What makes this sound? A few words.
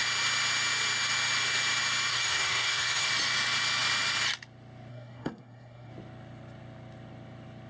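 drill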